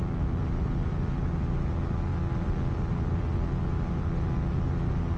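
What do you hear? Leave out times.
Quicksilver Sport 2S ultralight's engine and propeller running steadily at an unchanging speed, a dense, even drone.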